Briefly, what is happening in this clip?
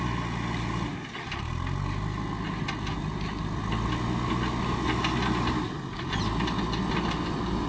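JCB backhoe loader's diesel engine running under work.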